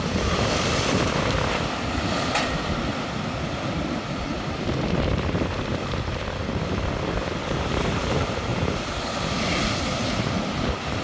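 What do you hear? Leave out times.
Storm waves surging and washing across a concrete harbour landing stage, with strong wind buffeting the microphone.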